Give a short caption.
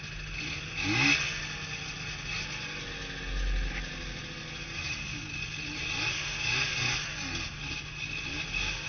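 Ski-Doo snowmobile's two-stroke engine idling, with short throttle revs that rise and fall in pitch.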